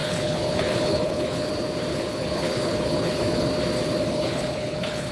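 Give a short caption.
HSC-1300 film slitter-rewinder with a servo perforating slit-in unit running at about 400 metres per minute.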